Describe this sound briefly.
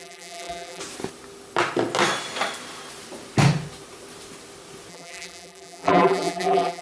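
Plate and cutlery clattering on a table: a knife cutting into a chocolate cake on a plate.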